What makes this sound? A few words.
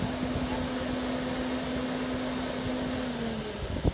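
crossing barrier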